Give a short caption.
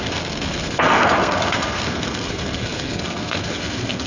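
Dry Christmas tree burning fiercely.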